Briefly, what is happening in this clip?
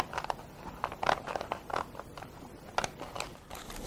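Paper, tape and scissors being handled at a craft table: scattered short rustles and clicks.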